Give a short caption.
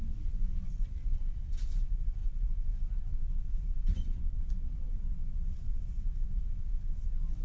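A steady low rumble, with a few faint brief rustles over it.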